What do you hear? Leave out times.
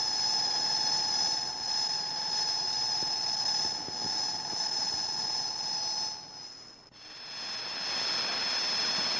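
Cicadas droning steadily with a dense high buzz.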